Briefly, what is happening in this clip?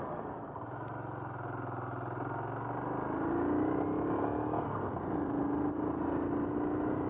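Royal Enfield Himalayan's single-cylinder engine pulling away under way.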